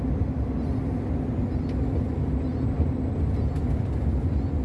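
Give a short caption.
Long-haul truck driving at road speed: a steady low rumble of engine and tyre noise with a faint hum, unchanging throughout.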